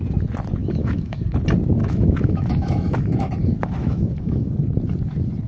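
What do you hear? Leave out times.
Hollow concrete blocks clacking and scraping as they are handled and set on a block wall, with scattered knocks and footsteps on rubble.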